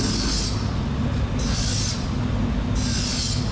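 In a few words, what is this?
broom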